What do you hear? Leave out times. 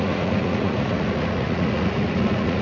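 A steady low mechanical hum over a constant hiss, unchanging throughout.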